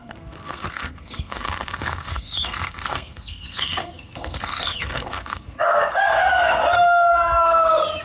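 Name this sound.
rooster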